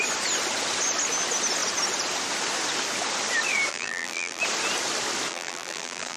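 Steady rush of running water with short bird chirps near the start and again about three and a half seconds in, and faint high twitters between them.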